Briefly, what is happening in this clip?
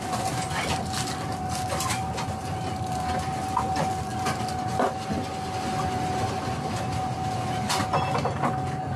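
Hospital dialysis unit room sound: a faint steady tone under a low background noise, with scattered clicks and knocks of equipment being handled.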